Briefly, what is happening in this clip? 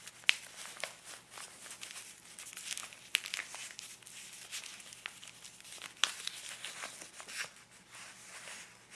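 A stack of US dollar bills being handled and flipped through, the paper crinkling and rustling with many crisp snaps.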